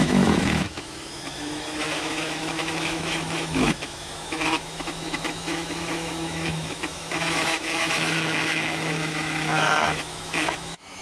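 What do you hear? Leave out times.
Lidl straight grinder running steadily with a burr carving olive wood, its grinding noise swelling and fading as it bites into the wood.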